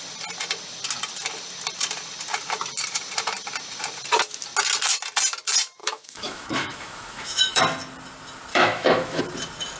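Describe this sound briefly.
Loose metal parts and tools clinking and clanking during hand work on an Ariens snowblower's steel auger housing.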